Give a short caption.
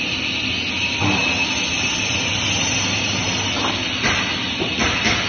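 Enclosed CNC timber cross-cut saw running with a steady hiss and hum.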